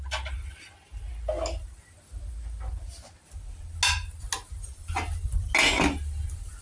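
Serving utensils and dishes clinking as food is dished out onto a plate: several short, sharp clinks, the loudest about five and a half seconds in, over a low rumble that comes and goes.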